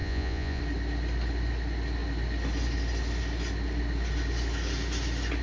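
Steady low hum with a faint held tone over it, and a few light ticks in the second half.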